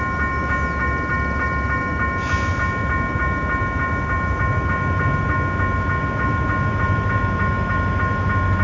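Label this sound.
train horn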